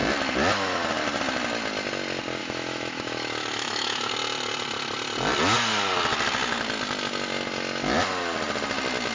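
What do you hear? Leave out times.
Stihl 056AV chainsaw's 81cc two-stroke engine running at idle and revved up several times, the pitch climbing and dropping back each time. The saw is running on a newly fitted replacement for its failing Bosch ignition module.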